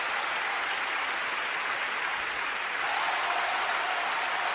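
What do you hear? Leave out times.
Audience applause: steady clapping from a large crowd.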